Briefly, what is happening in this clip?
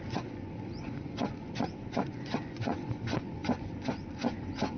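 Knife chopping green onions on a wooden block.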